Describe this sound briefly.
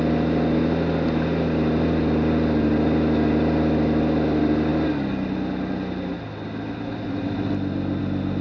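1997 Lexus LX450's 4.5-litre straight-six engine running at a low crawl with a steady drone.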